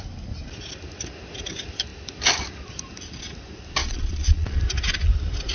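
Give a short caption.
Knife blade paring the skin off a raw potato: a string of short, soft cutting and scraping sounds.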